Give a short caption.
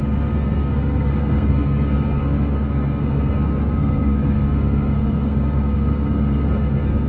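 Steady cabin noise inside an Airbus A320 in its climb after takeoff: a deep, even rumble of engines and airflow with several steady hums and a thin steady tone above them.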